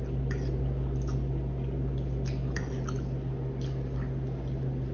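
A person chewing a mouthful of food: faint, wet mouth clicks and smacks about once a second over a steady low hum.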